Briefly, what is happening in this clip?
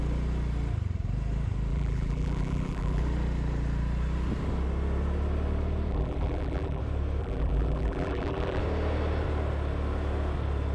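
Motor scooter engine running as it is ridden, with a rushing noise over it.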